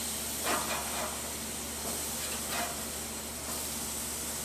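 Marinated fish fillets sizzling with a steady hiss on a lit gas grill while being flipped with a metal spatula, with three short louder sounds, about a second in, near three seconds and at the very end, as the fillets are turned.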